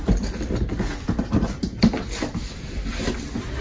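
Cardboard mattress box being opened: irregular light taps, scrapes and rustles as the top flaps are cut free and pulled open.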